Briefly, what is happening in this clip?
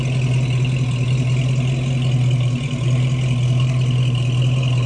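Ford Torino fastback's engine idling with a steady low exhaust rumble through dual tailpipes.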